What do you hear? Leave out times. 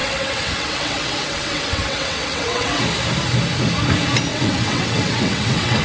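A steady hiss.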